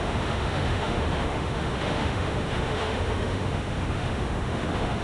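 Steady wind buffeting the microphone over the rush of the sea, heaviest in the low end. A faint steady tone comes in about two seconds in and lasts about a second.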